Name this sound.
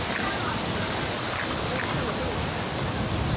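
ambient noise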